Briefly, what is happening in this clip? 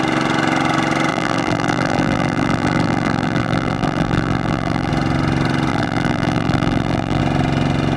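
Two-wheel walking tractor's single-cylinder diesel engine running steadily with an even chugging tone as it pulls a loaded trailer through mud.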